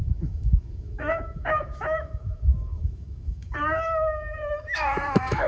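Beagles baying while running a rabbit: three short yelps, then a longer drawn-out bawl about three and a half seconds in, and several hounds giving tongue together near the end.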